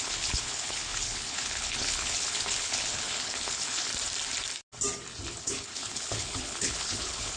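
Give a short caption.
Chopped onion sizzling in hot oil with nigella seeds in an aluminium kadai.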